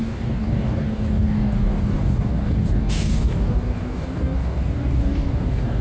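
Busy city road traffic with a large vehicle's engine humming steadily and then rising a little in pitch, and one short air-brake hiss from a bus about three seconds in.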